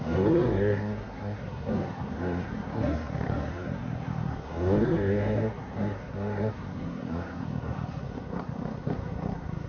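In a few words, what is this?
motorcycle engine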